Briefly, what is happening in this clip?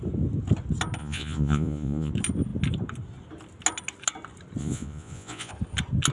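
Metal hand tools clinking and clicking against engine parts in many irregular sharp taps, over a low uneven rumble.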